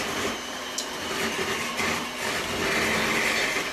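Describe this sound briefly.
An electric motor whirring steadily.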